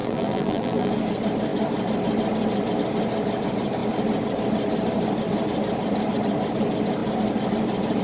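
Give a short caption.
Epilog laser engraver running while raster-engraving wood: a steady mechanical whir from the head shuttling rapidly back and forth.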